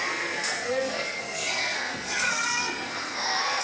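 Children's voices and chatter in a large indoor play hall, with a high-pitched held cry a little past halfway and another rising cry right at the end.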